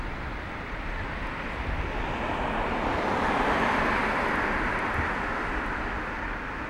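A vehicle passing by on the road: steady tyre and road noise that swells to a peak about halfway through, then fades away.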